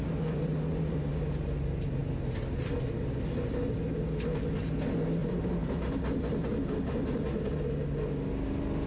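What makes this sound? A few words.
race car engine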